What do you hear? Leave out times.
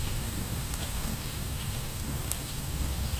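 Small wood campfire crackling with scattered short pops and clicks, over a steady low rumble and a faint high thin tone that comes and goes.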